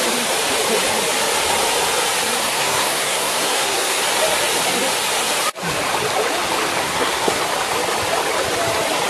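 Waterfall pouring into a rocky plunge pool, with stream water cascading over the boulders below it: a steady rush of falling water. It cuts out for an instant about five and a half seconds in.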